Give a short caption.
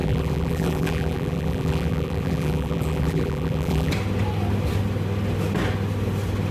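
Bread dough being kneaded by hand on a kitchen worktop, re-kneaded after knocking back: soft, irregular thumps as the dough is pushed and rolled against the counter.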